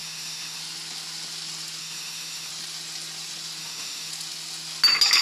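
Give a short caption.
Frying pan of vegetables and shredded chicken sizzling steadily over a gas flame.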